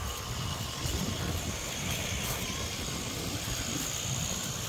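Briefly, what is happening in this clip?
Radio-controlled cars driving over rough ground.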